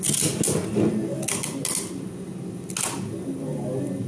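Fiberglass-reinforced strapping tape being stretched tight and worked onto a battery plate: a handful of sharp, irregular crackles and snaps over faint handling noise.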